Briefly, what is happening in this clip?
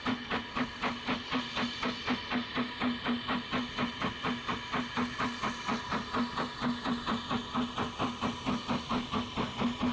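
Steam locomotive working under power and approaching.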